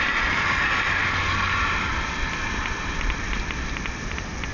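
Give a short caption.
Wind rushing over the microphone of a camera on a moving bicycle, with steady tyre and road noise on asphalt.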